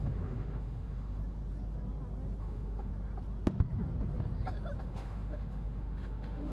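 Aerial firework shells bursting with sharp bangs: two in quick succession about three and a half seconds in and another near the end. People are talking throughout.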